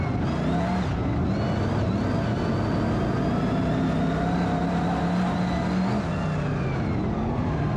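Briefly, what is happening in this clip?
BriSCA F1 stock cars' V8 engines racing.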